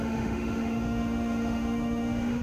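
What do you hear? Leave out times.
Rebuilt Mercury 115 outboard motor running hard at planing speed.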